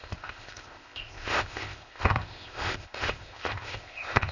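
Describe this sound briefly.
Wooden poles and sticks knocking and clattering as a pole-built door frame is handled and fitted into a hut's doorway.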